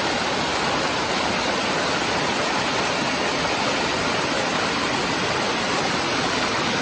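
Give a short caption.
Steady rushing of water from the Urach waterfall, cascading and tumbling over rocks in a fast, shallow stream.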